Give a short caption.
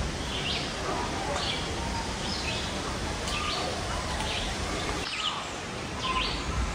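Small birds chirping.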